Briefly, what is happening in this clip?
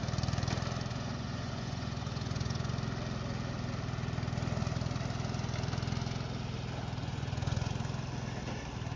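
Small single-cylinder engine running a sugarcane leaf-stripping machine, with the chatter of the stripper working as cane stalks are fed through.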